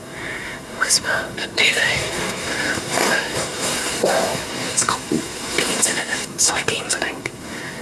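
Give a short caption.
A woman whispering in short phrases with brief pauses.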